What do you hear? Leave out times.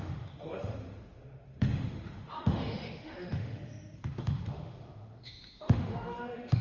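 A volleyball being struck and bouncing off hands and the gym floor in rallies: repeated sharp slaps that echo around the hall, with players' voices.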